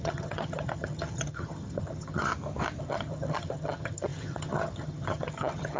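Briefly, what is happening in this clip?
A person biting and chewing chalk in a wet clay paste, eaten by the spoonful: irregular sharp crunches and clicks, some in quick runs, over softer wet chewing.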